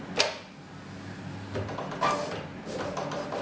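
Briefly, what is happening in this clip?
Epson-based A4 flatbed inkjet printer printing on a T-shirt. First come scattered mechanical clicks and knocks.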